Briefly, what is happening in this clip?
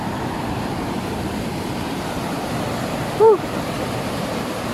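Steady rushing of a waterfall.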